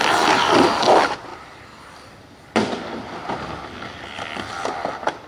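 A skateboard drops in on a mega ramp, its wheels rolling loudly down the roll-in for about a second and a half. Fainter rolling returns abruptly about two and a half seconds in, with a sharp click near the end.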